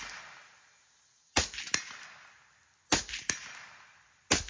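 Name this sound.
rifle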